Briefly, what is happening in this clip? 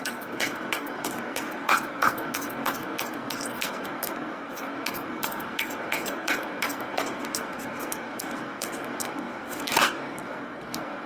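A deck of tarot cards being shuffled by hand.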